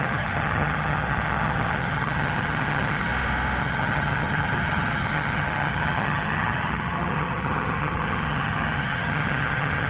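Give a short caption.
Skid-steer loader's engine running steadily.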